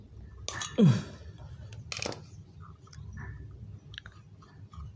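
Metal clicks and knocks as a Daihatsu Zebra carburetor is worked on with a screwdriver while its cover screws are undone. About a second in comes one short squeak falling in pitch, the loudest sound, and a sharp knock follows about two seconds in.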